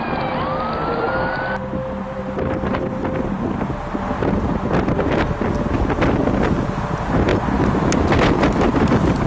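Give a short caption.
A dense, loud sound collage of several overlapping emergency sirens wailing up and down over a thick noisy rumble.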